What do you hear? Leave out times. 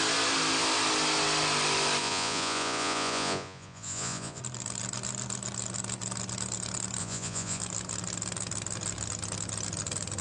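Supercharged two-wheel-drive pulling truck's engine revving up and running at high revs, its pitch wavering as it drags the sled down the track.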